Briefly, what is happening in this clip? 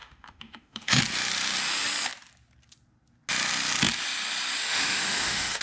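Cordless drill with a socket extension, run in four bursts.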